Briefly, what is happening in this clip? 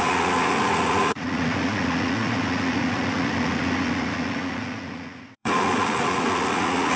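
Steady drone of a ferry's diesel engine mixed with rushing, churning water.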